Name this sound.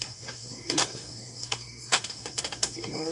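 crickets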